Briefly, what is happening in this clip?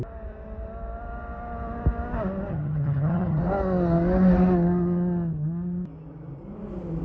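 Rally car engines at full throttle on a gravel stage, in a run of short clips that cut off abruptly. A held engine note gives way to revs that rise and fall as a car slides past.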